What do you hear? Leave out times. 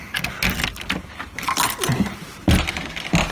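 Keys jangling.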